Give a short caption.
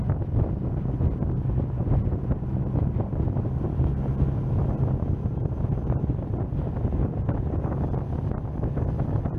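Steady wind rush buffeting a helmet-mounted action camera's microphone on a moving maxi-scooter, with the SYM Maxsym TL 508's parallel-twin engine droning steadily underneath at an even cruising speed.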